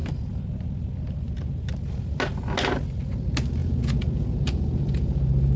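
Handling noise from reassembling the opened water heater: hands working wires and parts inside its plastic casing, with scattered light clicks and two louder knocks close together about two and a half seconds in, over a steady low rumble.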